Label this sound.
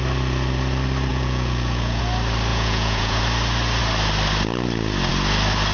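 buggy engine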